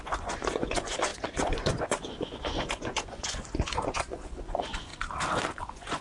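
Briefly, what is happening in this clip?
Close-miked chewing and wet lip-smacking of someone eating a slice of pizza, as a quick, irregular patter of small mouth clicks.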